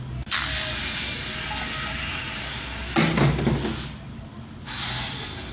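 Water running and dripping off the boat's yellow plastic collecting tray as a small DC motor lifts it out of the water. There is a louder knock about three seconds in.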